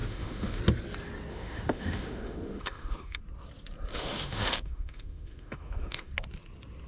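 Clicks and knocks of fishing gear handled on a boat deck, starting with a knock as the livewell lid shuts. About three and a half seconds in, a short rush of noise as a spinning rod is cast, then a few light clicks from the reel.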